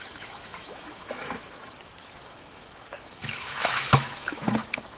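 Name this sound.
water pump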